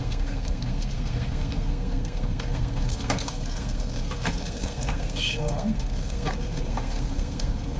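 Buttered sandwich frying in a nonstick pan, a steady sizzle of the melted butter. A plastic spatula scrapes and taps against the pan a few times from about three seconds in.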